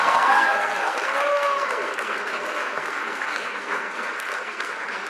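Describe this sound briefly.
A crowd applauding and cheering, starting suddenly.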